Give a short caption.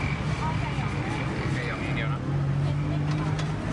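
Busy street-side ambience: steady traffic with motorbikes and cars going by, and indistinct chatter of people close by.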